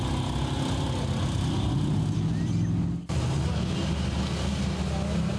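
A lifted pickup on big mud tires, its engine revving hard as the tires spin and churn through deep mud, the revs rising about two seconds in. A little over three seconds in, the sound cuts abruptly to another vehicle's engine running under load as it pushes through thick mud.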